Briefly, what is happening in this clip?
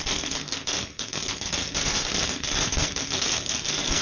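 "Face Off" ground fountain firework spraying sparks: a hiss thick with rapid crackles.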